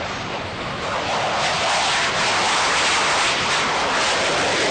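Loud jet noise from an F/A-18 Super Hornet's twin engines on take-off and low climb-out, swelling about one and a half seconds in and staying loud with a rough, crackling edge.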